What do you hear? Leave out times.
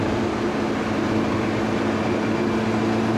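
Steady engine drone and road noise inside a moving vehicle, holding an even pitch throughout.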